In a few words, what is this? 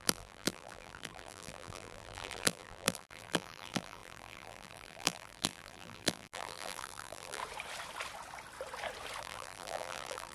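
fish cleaning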